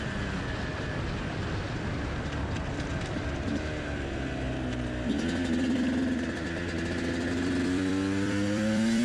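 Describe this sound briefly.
Sherco 300 two-stroke supermoto engine accelerating hard up through the gears, its pitch climbing and dropping back at each upshift.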